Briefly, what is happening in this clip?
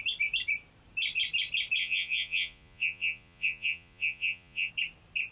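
A bird chirping in rapid trills.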